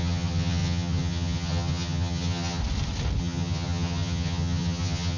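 Heavy rain hitting a car's roof and windshield, heard from inside the cabin, over the steady low rumble of the car driving on a wet highway.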